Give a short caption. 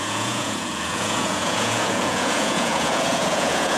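Isuzu D-Max V-Cross pickup's turbo-diesel engine working under load up a loose dirt climb, with its tyres spinning and scrabbling in the dirt.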